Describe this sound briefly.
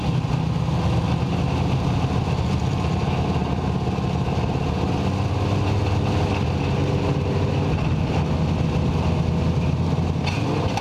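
Dirt-track race car engine running hard at racing speed, heard from inside the cockpit, loud and steady with its pitch shifting a little as the throttle comes on and off through the turns.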